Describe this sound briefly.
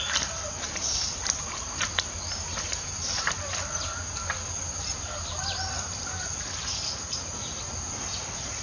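Outdoor ambience: a steady high-pitched insect drone, with scattered bird chirps and a few sharp clicks.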